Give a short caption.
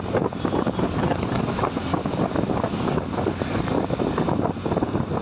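Wind buffeting the microphone and the road rush of a motorcycle ride at highway speed, a steady dense fluttering noise with no letup.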